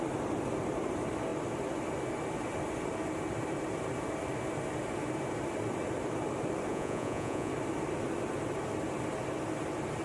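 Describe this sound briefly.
Steady cockpit noise inside an F/A-18 Hornet in flight: an even rushing hum of engines and airflow, with a faint steady high tone over it.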